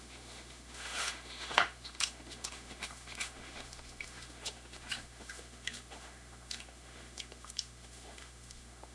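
Close-miked handling of fast-food packaging: a paper nugget box crinkling and a plastic dipping-sauce cup being peeled open and handled, in sharp little clicks and crackles. They are loudest about one and a half seconds in, with a steady low hum underneath.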